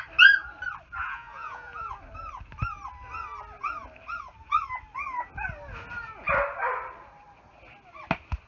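Puppy whimpering in a quick run of short, high, falling yips, about two a second, that die away about five seconds in. A brief scuffling rustle follows, then two sharp clicks.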